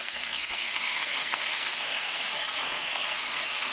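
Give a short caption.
Hot oil sizzling steadily as pieces of food deep-fry in a wok.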